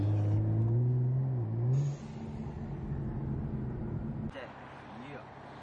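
Tuned BMW M235i's turbocharged inline-six heard from inside the cabin, accelerating with a rising pitch for about two seconds, then running steadily. The engine sound cuts off abruptly about four and a half seconds in, leaving road noise.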